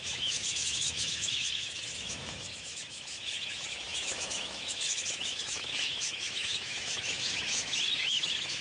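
A large flock of budgerigars chattering, many high chirps overlapping into a steady wash of sound.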